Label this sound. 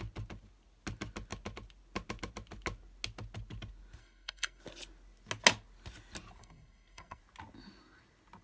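ink pad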